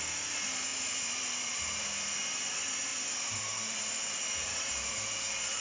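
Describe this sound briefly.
Electric long-reach drywall sander running steadily, its spinning disc sanding filler on a plasterboard ceiling: an even motor whirr with a faint high whine.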